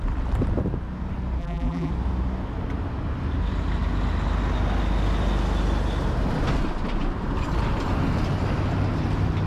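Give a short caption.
Road traffic with a diesel tractor-trailer hauling two dry bulk tanker trailers driving through. Its engine is loud and rises in pitch as it pulls away, among passing cars.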